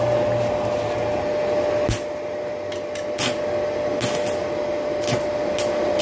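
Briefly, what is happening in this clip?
Stick welding at 50 amps with a Hilda MMA-200A inverter welder: the electrode is struck on rusty steel bars.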